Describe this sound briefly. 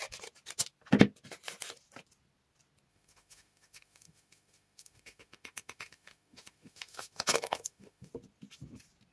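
Tape-covered paper cards being handled, picked up and slid over a cloth surface: intermittent rustling and crinkling of the shiny paper in short bursts.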